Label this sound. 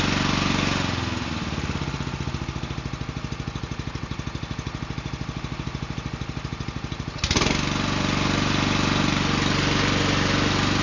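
lawnmower engine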